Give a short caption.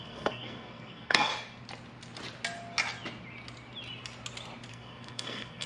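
Handling noise of a cordless drill and cylinder hone being picked up and readied: scattered light clicks and metal knocks.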